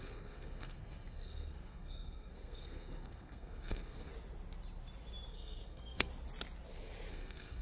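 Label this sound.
pruning shears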